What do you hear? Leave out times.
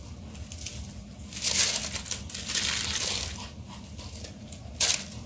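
Rustling and scuffling from a Shih Tzu puppy's play with a plush toy on a rug.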